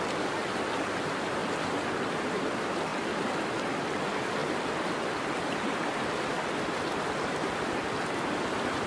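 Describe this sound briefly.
A river rushing over rocks in a steady, unbroken wash of water noise.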